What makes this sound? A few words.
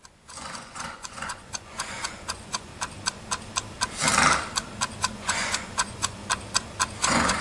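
clock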